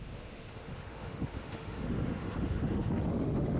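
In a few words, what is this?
wind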